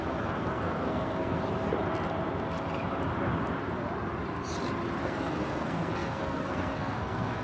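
Steady outdoor background noise with a faint steady hum and faint distant voices.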